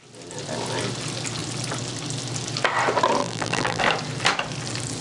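Butter melting and sizzling in a hot pan, fading in after a brief silence, with several sharp crackles and spits about two and a half to four and a half seconds in.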